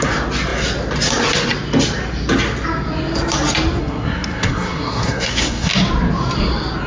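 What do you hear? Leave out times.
Kitchen knife cutting unpeeled raw potatoes.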